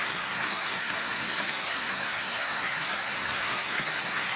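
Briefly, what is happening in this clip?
Small waterfall, about ten metres high and running thin in a low-water year, pouring down a rock face into a pool: a steady, even rush of falling water.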